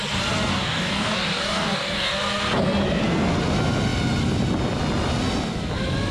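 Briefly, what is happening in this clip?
Eachine Wizard X220s racing quadcopter's brushless motors and propellers whining in flight, the pitch rising and falling with the throttle.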